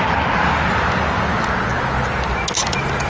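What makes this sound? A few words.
camera shutter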